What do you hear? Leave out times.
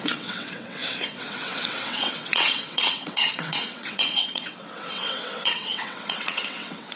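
Metal cutlery clinking and scraping against a plate while noodles are eaten.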